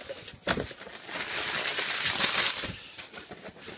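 Cardboard shoebox being opened by hand: a knock about two-thirds of a second in, then a stretch of rustling and crinkling of cardboard flaps and paper packing, fading to lighter handling noise near the end.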